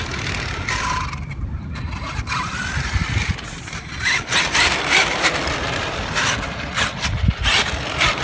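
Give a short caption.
Traxxas T-Maxx RC monster truck on a 4S battery, its motor and drivetrain whining in repeated bursts, rising and falling in pitch as the throttle is pulled and released. The whine comes from a pinion-to-spur gear mesh that the owner fears is set too tight.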